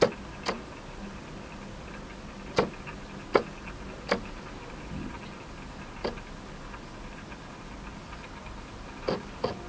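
About eight sharp clicks at irregular intervals, two pairs close together, over a faint steady hum.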